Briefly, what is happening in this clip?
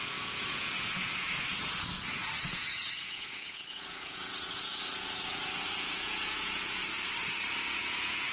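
Rental go-kart engine running under load, its pitch rising and falling as the kart speeds up and slows, under a steady hiss.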